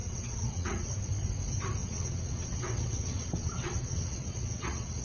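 Crickets chirping at night in a steady, high-pitched chorus, with a fainter chirp repeating about once a second.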